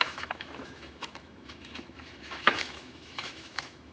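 Scattered light rustles and taps from handling a boxed wallet and its packaging, the sharpest about two and a half seconds in.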